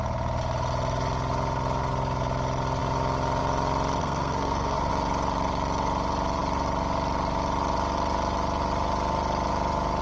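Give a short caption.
Engine of the Whoopie Cat, a tracked snow vehicle, running steadily as it drives across snow: an even drone with a constant whine.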